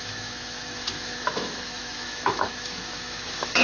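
Wooden spoon stirring diced fish into vegetables sautéing in butter in a stainless-steel pot, over a low steady sizzle. A few sharp knocks of the spoon against the pot come through; the loudest, near the end, rings briefly.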